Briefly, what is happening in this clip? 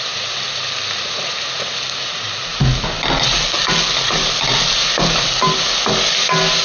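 Wooden pestle pounding and grinding a wet chutney in a mortar.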